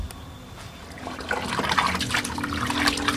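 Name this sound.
washing leaves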